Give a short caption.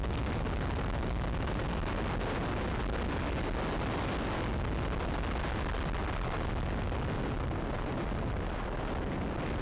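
Loud, steady wind and road noise on a camera mounted outside a moving car, with engine noise underneath.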